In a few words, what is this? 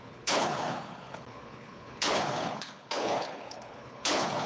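pistol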